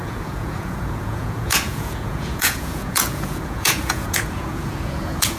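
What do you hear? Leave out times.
A large kitchen knife chopping pumpkin pieces on pavement, the blade striking through to the hard ground in sharp knocks.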